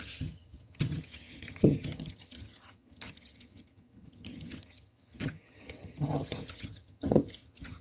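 Gold foil origami paper crinkling and rustling in irregular short crackles as it is creased and flattened by hand, with a few louder crackles.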